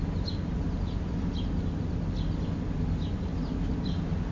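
Steady low machine hum, like a running engine, with a small bird's short high chirp repeating about twice a second over it.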